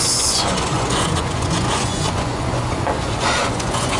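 Foam model airplane being handled and shifted by hand: short scraping and rubbing noises of the foam, the loudest a hissy scrape right at the start, then a few fainter ones, over a steady low hum.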